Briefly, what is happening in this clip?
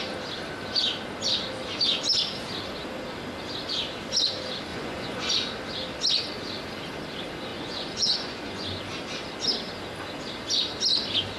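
Small birds chirping: many short, high calls, often in quick runs of two to four, scattered irregularly over a steady outdoor background.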